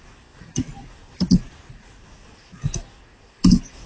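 A few separate computer keyboard keystrokes, short clicks spaced irregularly, with the loudest one near the end.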